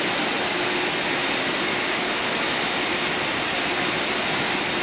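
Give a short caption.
Double twist bunching machine running at speed: a loud, steady rush of noise with a faint, even hum underneath.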